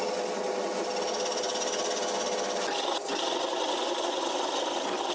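Cheap benchtop drill press running steadily as a spade bit bores into green oak, with two brief knocks about two and a half and four and a half seconds in.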